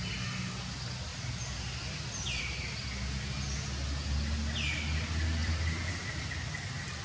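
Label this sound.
engine rumble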